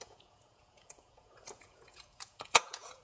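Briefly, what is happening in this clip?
Screwdriver prying the plastic retaining tabs of the fuel injector wiring loom rail free from the intake manifold: a string of irregular sharp clicks and snaps with light tool-on-plastic clattering.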